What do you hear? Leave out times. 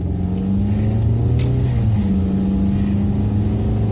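BMW E46 316i's 1.9-litre four-cylinder engine idling steadily at a standstill, heard from inside the cabin.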